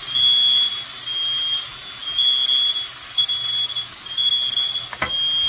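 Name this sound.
smoke alarm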